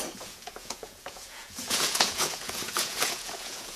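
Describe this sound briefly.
Objects being handled and moved around on a cluttered table: scattered knocks and clicks.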